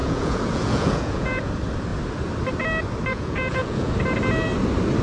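XP Deus 2 metal detector giving a series of short, pitched target beeps as its coil sweeps over a shallow target that the detectorist takes for a rusty bottle cap. The beeps start about one and a half seconds in and come in small clusters, over a steady background of surf and wind.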